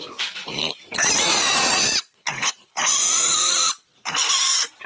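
Yorkshire piglet squealing loudly as it is held up off the ground: three long, wavering, high-pitched squeals of about a second each, after a few shorter grunts in the first second.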